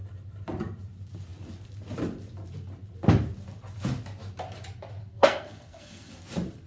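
Cardboard shoe box being opened and plastic wrapping handled as a boot is pulled out: a string of scattered knocks, scrapes and crinkles, the loudest a sharp knock about five seconds in, over a steady low hum.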